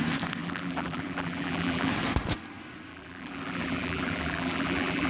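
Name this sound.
machine hum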